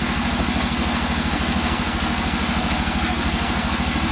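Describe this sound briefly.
Large vertical band saw running steadily.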